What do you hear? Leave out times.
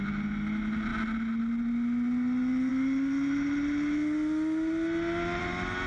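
Sportbike engine heard on board at track speed over a steady rush of wind. The engine note drops.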